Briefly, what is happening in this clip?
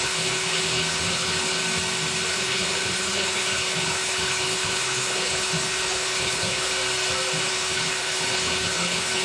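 High-speed CNC router spindle spinning at 22,500 RPM, giving a steady high whine over an uneven low mechanical rumble.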